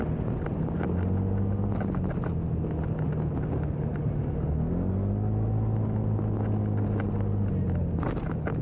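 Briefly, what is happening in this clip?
Vehicle engine heard on board while driving, its pitch rising and falling several times as it speeds up and slows, over steady road and wind noise.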